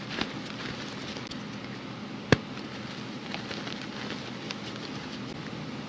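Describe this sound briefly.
Hands crushing and crumbling red-dyed reformed gym chalk blocks in a tub of loose chalk powder: a continuous dry crackle and crunch, with sharp snaps as pieces break.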